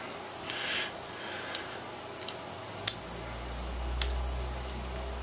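A few sharp, separate clicks from handling an e-pipe while an 18350 lithium-ion battery is fitted inside it. A low hum comes in about halfway through.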